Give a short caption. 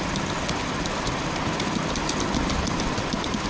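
Computer keyboard typing: a run of short, irregular key clicks over a steady background noise.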